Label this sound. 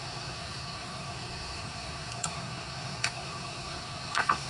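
handling noise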